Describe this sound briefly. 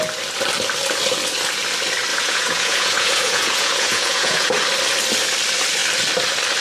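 Food sizzling in a pot on the stove while it is stirred with a wooden spoon.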